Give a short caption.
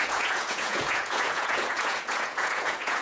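Audience applauding.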